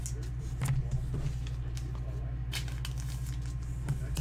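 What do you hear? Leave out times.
Scattered small clicks and knocks of things being handled off to the side.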